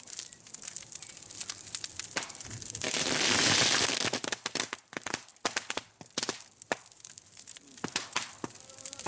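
A large burning king boat of wood and paper crackling, with many irregular sharp pops and cracks. A loud rushing hiss swells about two and a half seconds in and lasts about a second.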